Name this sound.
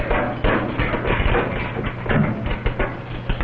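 keys and lock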